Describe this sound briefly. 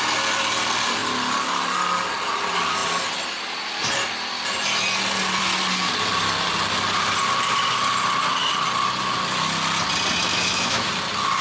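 Cordless angle grinder cutting through steel stock: the motor runs continuously while the wheel grinds the metal, the cutting noise swelling and easing as the wheel bites.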